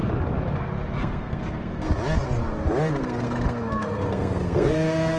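Dirt bike engines revving, their pitch rising and falling in quick blips, the sharpest rise about five seconds in.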